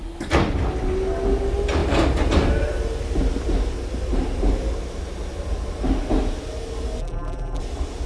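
Nose Electric Railway 5100-series electric train heard from inside the car, running under a steady low rumble with a faint rising tone. Paired clacks of the wheels over rail joints come several times, easing toward the end as the train slows on the approach to Yamashita station.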